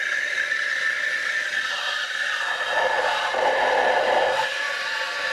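An espresso machine's steam wand hisses steadily as it injects steam into a steel jug of milk, tea leaves and sugar, boiling the tea. About two and a half seconds in, a lower, louder rush joins for under two seconds.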